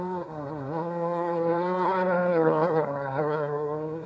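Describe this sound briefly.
Ford Fiesta WRC rally car's turbocharged 1.6-litre four-cylinder engine at full effort on a gravel stage.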